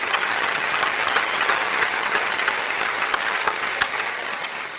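Large auditorium audience applauding: a dense wash of clapping with sharper individual claps close by, fading away near the end.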